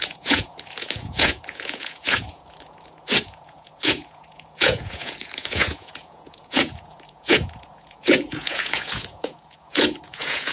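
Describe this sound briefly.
Hands squeezing, stretching and folding a large mass of thick glossy slime mixed with clay, giving irregular sharp pops and clusters of crackling as air pockets in the slime burst.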